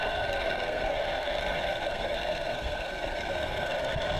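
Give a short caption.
Boat engine heard from underwater.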